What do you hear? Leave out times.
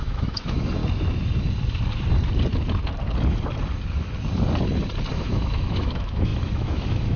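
Wind rushing over a GoPro action camera's microphone on a mountain bike riding a dirt trail, with irregular knocks and rattles from the bike over the ground.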